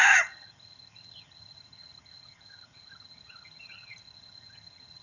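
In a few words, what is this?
rooster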